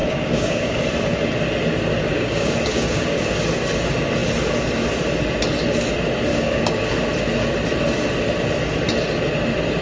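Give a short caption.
Cut tomatoes sizzling and simmering in a steel wok while a metal ladle stirs them, over a steady rushing background noise.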